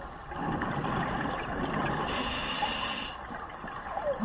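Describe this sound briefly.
Scuba diver breathing underwater through a regulator.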